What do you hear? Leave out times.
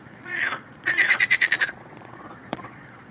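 Pond frogs croaking in a chorus.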